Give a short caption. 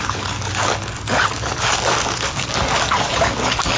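Plastic and paper packaging being handled off to the side, crinkling and rustling in small, irregular crackles.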